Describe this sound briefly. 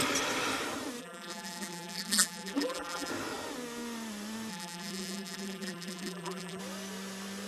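A car's engine idles with a steady low hum, heard from inside the cabin through a dashcam's microphone while the car sits stopped in traffic.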